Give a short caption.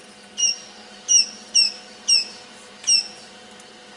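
Newly hatched Japanese quail chicks peeping.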